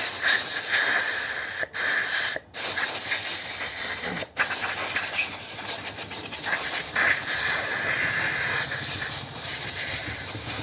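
Compressed air hissing from an air gun as it blows dirt and water out of a motorcycle's rear disc-brake caliper. The hiss is steady, with a few brief stops where the trigger is let go.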